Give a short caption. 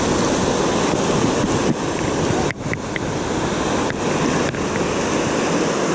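Ocean surf washing and foaming in shallow water, with wind rumbling on the microphone.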